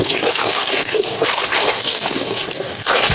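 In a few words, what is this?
water splashing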